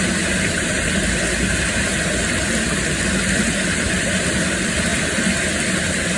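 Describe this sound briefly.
Shallow stream water flowing over rock ledges in a gorge.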